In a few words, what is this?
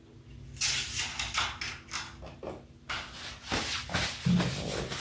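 cloth wiping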